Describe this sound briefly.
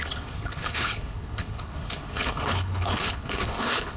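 Water in a plastic bucket being stirred by hand and a metal spoon: intermittent splashing and sloshing of the liquid.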